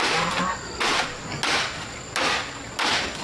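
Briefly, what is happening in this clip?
Bamboo being chopped by hand.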